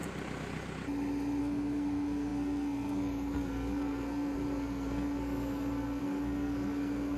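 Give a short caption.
Backhoe loader's diesel engine running steadily as the machine drives and works its grapple arm on logs.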